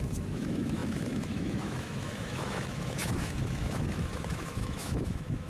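Wind buffeting the microphone in a steady low rumble, with a few brief crunches of footsteps in snow.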